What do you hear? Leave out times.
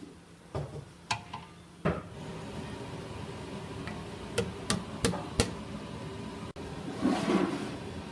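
Metal ladle scraping and clinking against a black iron kadai as it stirs and scoops bread cubes deep-frying in oil, over the sizzle of the oil.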